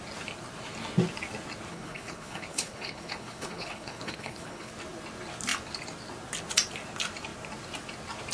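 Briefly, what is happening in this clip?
A person chewing a Subway footlong sandwich on a soft sub roll, close to the microphone: irregular wet mouth smacks and clicks.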